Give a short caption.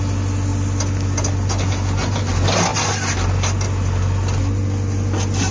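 JCB 3DX backhoe loader's diesel engine running steadily while the backhoe bucket digs into soil and roots.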